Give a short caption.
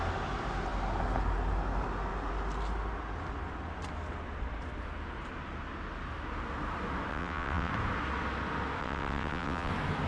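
Road traffic.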